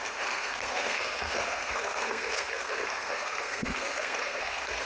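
Small shallow creek trickling over rocks, faint and steady. Two brief clicks stand out, about a second in and again about four seconds in.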